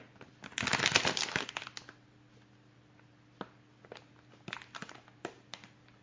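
Plastic instant-noodle packet crinkling as it is handled and turned over in the hands: a burst of crinkling about half a second in, then a few scattered short crackles.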